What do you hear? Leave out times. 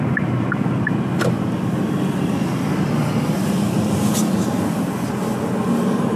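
A car driving along at road speed: a steady low rumble of engine and tyre noise.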